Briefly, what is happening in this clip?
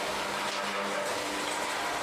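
Electric hand mixer running steadily, its beaters working a thick dough in a stainless steel bowl.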